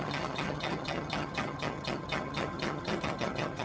excavator with mounted jackhammer demolishes building elements, echo of the jackhammer, distant drone of a fog cannon, noise of different excavators
the motorway will pass through this point
the federal motorway 100 connects now the districts berlin mitte, charlottenburg-wilmersdorf, tempelhof-schöneberg and neukölln. the new section 16 shall link interchange neukölln with treptow and later with friedrichshain (section 17). the widening began in 2013 (originally planned for 2011) and will be finished in 2017.
february 2014
Berlin, Germany, 18 February 2014, 14:17